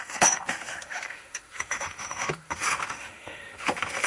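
Steel drill bits and small hand tools clinking and rattling in a metal box as they are handled: an irregular run of sharp metallic clicks.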